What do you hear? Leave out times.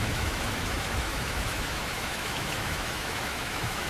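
Heavy rain pouring steadily in a dense, even hiss, with a few deep low rumbles now and then.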